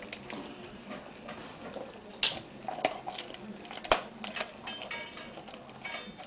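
A Weimaraner chewing and crunching a roasted hock joint and trotter: irregular wet gnawing with sharp cracks and clicks as its teeth work the bone and crackling, the loudest about two and a half and four seconds in.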